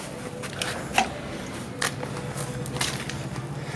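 Footsteps and phone-handling knocks while walking outdoors: scattered, irregular light clicks over a faint steady low hum.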